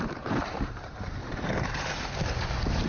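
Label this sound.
palm fronds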